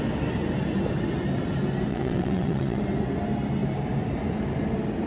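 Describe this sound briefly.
Link light rail train pulling away from an underground station platform: a steady running hum, with the electric drive's whine rising in pitch as the train accelerates out.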